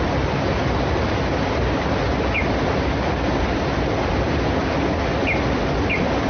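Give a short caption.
Shallow rocky river rushing steadily over boulders and small cascades.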